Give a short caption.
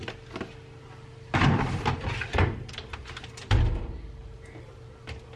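Top-loading washing machine being loaded and shut.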